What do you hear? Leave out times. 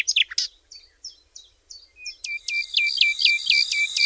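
Outdoor ambience of small birds chirping and calling, with an insect stridulating in long stretches of steady, rapid high pulsing that start and stop abruptly.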